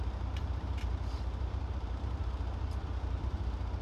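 Steady low rumble of an idling truck engine heard inside the cab, with a couple of faint clicks about half a second and a second in.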